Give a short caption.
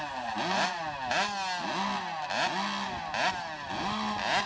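Chainsaw cutting through a log.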